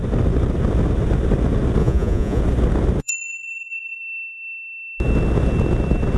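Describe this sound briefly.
Wind and engine noise of a 2014 BMW R1200RT motorcycle riding at highway speed.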